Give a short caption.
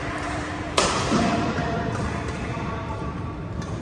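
Badminton rally.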